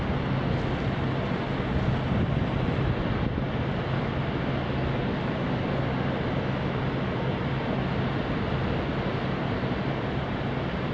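Steady city street ambience: an even rush of noise with a low hum, mixed with wind on the microphone.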